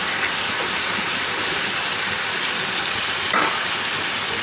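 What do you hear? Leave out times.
Keema (minced meat) sizzling and steaming on a hot tawa with a little water just added, a steady hiss that slowly eases.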